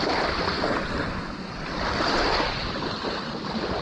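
Small waves washing up on a sandy shore, a hissing wash that swells twice, once at the start and again about two seconds later.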